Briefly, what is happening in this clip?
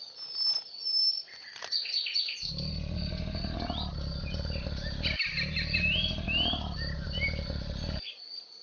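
Birds chirping over a steady high insect whine, with scattered clicks.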